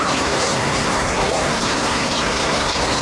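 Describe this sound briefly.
Water running and splashing steadily in an aquaponics system.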